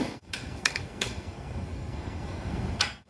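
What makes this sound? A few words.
kitchen burners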